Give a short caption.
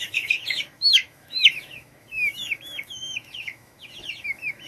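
Young chicks peeping: a dense run of short, high, overlapping chirps, many sliding down in pitch, with brief lulls between flurries.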